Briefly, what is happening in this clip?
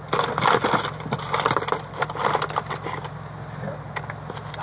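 Rustling, crinkling and clattering of papers and small objects as a gloved hand rummages through a car's door pocket and console during a search. The noises come in short, irregular bursts over a steady low hum.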